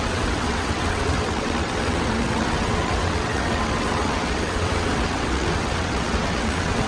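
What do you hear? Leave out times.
Steady, even rushing noise that does not change, with faint, indistinct tones from the background over it.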